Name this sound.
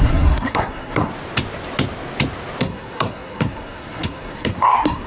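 knocking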